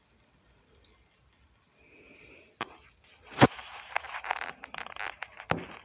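Handling noise from the filming phone being moved: a sharp knock, then a dense run of rubbing, crackling and clicking with a second knock near the end.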